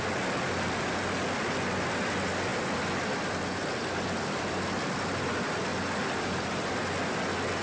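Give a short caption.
Kubota combine harvester with a corn header running steadily as it harvests dry corn stalks: a loud, even machine drone with a low engine hum.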